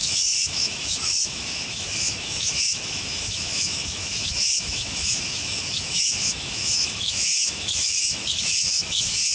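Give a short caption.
Insect chorus of crickets or cicadas: a steady high-pitched shrilling with rapid pulses.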